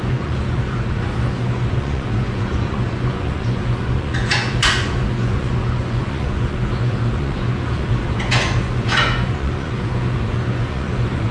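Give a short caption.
Metal tools and engine parts clinking and knocking now and then.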